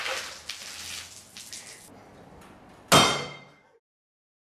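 A metal bowl gives a single sharp, ringing clang about three seconds in, dying away within a second. It comes after a couple of seconds of irregular clattering and rustling.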